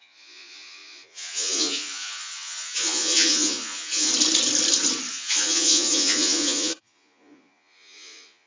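Water running from a bathroom sink tap onto hands under the stream, loud in several surges with short dips, then shut off suddenly about six and a half seconds in.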